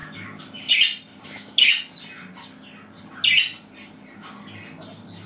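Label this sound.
budgerigar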